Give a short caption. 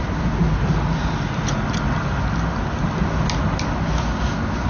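Small plastic Strandbeest kit parts clicking and tapping as the feet are pressed and rotated onto the legs: a handful of sharp clicks spread through, over a faint steady low hum.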